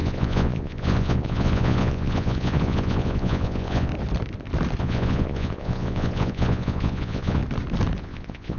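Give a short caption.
Wind buffeting the microphone of a moving phone, a loud rumble with crackling gusts.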